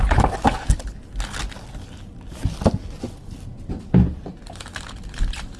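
Trading-card packaging from a Donruss Optic football mega box being torn open and crinkled by hand, in irregular crackles, with one sharper knock about three and a half seconds in.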